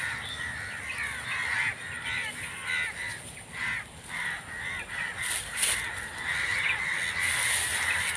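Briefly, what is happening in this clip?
Several crows cawing again and again in irregular short calls, one of them caught in a bird net.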